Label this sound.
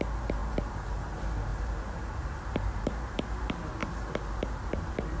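touchscreen taps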